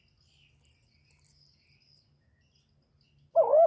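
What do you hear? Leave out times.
Spotted dove cooing.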